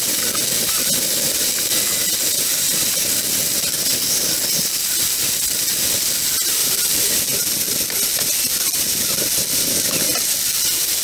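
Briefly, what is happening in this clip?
Chopped greens frying in a hot metal wok.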